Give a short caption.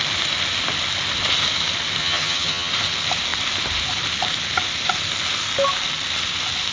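Food sizzling steadily in a hot frying pan.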